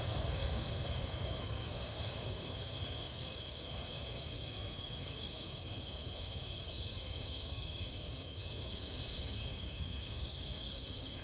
During the night in the Laguna of Chacahua. Some crickets are singing, sound of the pacific ocean in background.
Recorded by a binaural of 2 Sanken Cos11D on an Olympus LS5